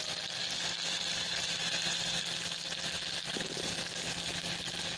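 Sliced ingredients sizzling steadily in hot oil in a frying pan, with a constant low hum underneath.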